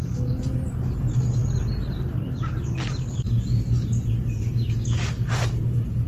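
Outdoor ambience: a steady low hum with small birds chirping now and then. A few brief rustles come near the middle and again about five seconds in.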